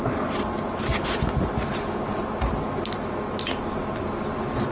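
A few faint clicks and taps from a plastic paint dropper bottle being handled and picked up.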